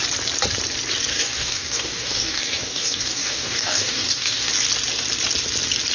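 Breaded green tomato slices frying in shallow oil in a skillet: a steady sizzle with fine crackling. A single light knock about half a second in.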